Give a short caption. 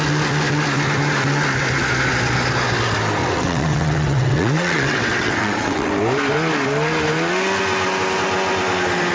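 Polaris Pro-RMK snowmobile's two-stroke engine running at steady high revs.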